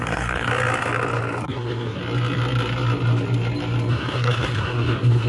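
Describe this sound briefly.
Small electric cement mixer running, its motor giving a steady hum as the drum turns.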